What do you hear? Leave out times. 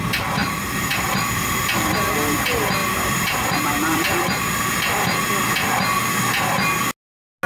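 Metra commuter train heard from its cab car while running, with a steady low hum and a string of regular sharp clicks from the wheels over the rails.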